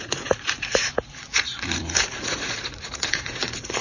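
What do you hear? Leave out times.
Foil seal on a plastic food jar crinkling and tearing as a thumb pushes through it, with clicks and knocks from the jars being handled.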